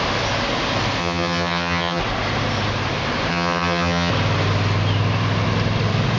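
Steady hiss of storm rain on a wet street, with a motorcycle passing from about three and a half seconds in, its engine running low and steady and becoming the loudest sound.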